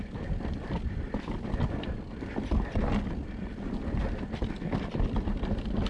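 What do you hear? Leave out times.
Mountain bike riding downhill on a muddy, slick trail: a continuous rumble of tyres on dirt, with frequent knocks and rattles from the bike as it goes over bumps.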